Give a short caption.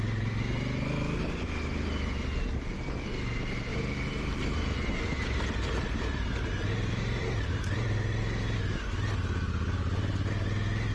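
Honda Africa Twin CRF1000L's parallel-twin engine running as the bike is ridden off-road, its pitch rising and falling with the throttle.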